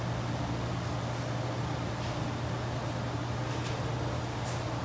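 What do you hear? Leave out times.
Steady background noise with a low hum, without speech.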